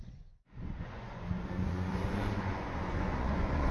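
Mk2 Vauxhall Astra GTE 16v, a 2.0-litre 16-valve four-cylinder, driving along a street, its engine note and tyre noise growing louder as it approaches.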